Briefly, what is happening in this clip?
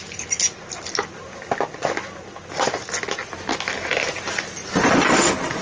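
Keys jangling on a keyring as one key is used to slit the seal on a small cardboard card box, with scattered small clicks and scrapes.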